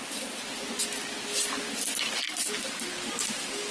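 Small kitchen knife peeling and cutting a red onion in the hand: a run of short, irregular crisp cuts and scrapes, the loudest about two and a half seconds in.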